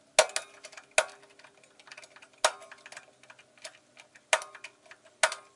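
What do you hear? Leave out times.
Screwdriver turning the star-wheel adjuster of a rear drum brake, giving sharp metal clicks at irregular intervals.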